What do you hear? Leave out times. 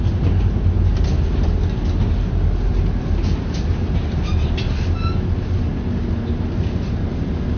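Inside a Scania articulated city bus under way: the engine and tyres give a steady low rumble, with scattered rattles and clicks from the cabin.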